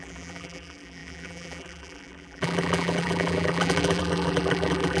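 The pedals of a Riga-13 moped are cranked with the clutch lever held, giving a whir that rises and falls with each stroke. About two and a half seconds in, its single-cylinder two-stroke D6 engine is heard running steadily at a rapid beat.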